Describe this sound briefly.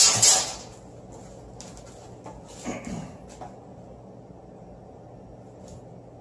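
Handling noise from assembling PVC pipe and foam float tubes: scattered knocks, rubs and clatter as foam is slid onto the pipe and the frame is moved.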